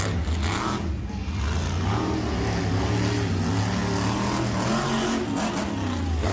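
Monster truck engine running hard and revving, its pitch rising and falling with the throttle.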